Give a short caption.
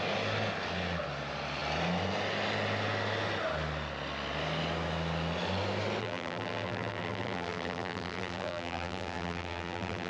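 Four-wheel-drive vehicle's engine revving up and down several times.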